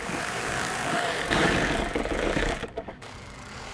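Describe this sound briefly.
Handheld power tool running while the snorkel's band clamps are torqued down.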